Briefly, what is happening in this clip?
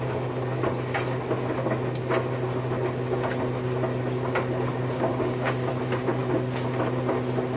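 Samsung Eco Bubble front-loading washing machine on its wash cycle: a steady motor hum as the drum turns, with irregular light clicks and taps as the wet laundry tumbles.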